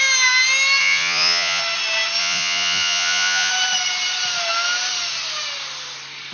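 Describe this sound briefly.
A power tool's motor runs under load with a wavering pitch.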